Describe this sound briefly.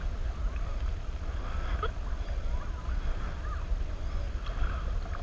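Double-bladed kayak paddle strokes splashing and dripping in lake water, over a steady low rumble, with short faint chirps scattered throughout.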